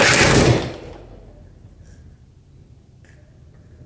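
A brief rustling swish lasting about a second, then near silence broken by a faint click or two.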